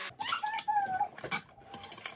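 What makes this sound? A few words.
angle grinder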